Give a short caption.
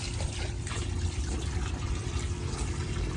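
Water pouring steadily from a garden hose into a shallow inflatable paddling pool, splashing onto the water and a child's hands.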